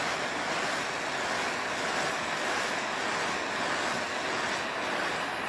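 Handheld gas torch burning with a steady hiss of flame, heating heat-shrink tubing onto a battery cable lug.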